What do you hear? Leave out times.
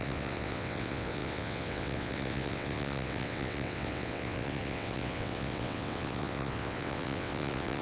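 Steady rush of water over the rock cascades and rapids of Hundru Falls, an even hiss that does not change.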